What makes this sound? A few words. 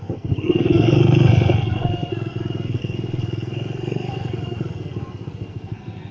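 motorcycle engine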